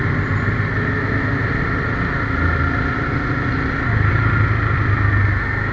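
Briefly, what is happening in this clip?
SYM 250 motorcycle engine running steadily at low speed while the bike rides slowly, with the low hum of the engine holding fairly even throughout.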